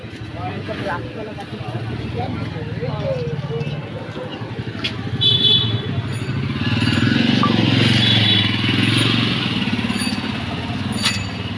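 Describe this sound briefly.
Busy street traffic with a steady rumble of motorcycles and other vehicles and a background babble of voices.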